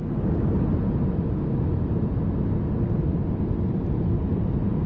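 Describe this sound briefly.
Steady low rumble of engines and rushing air heard inside the cabin of an Airbus A380-800, with a faint steady hum and a few light ticks.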